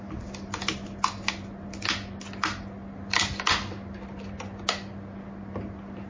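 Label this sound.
sewing machine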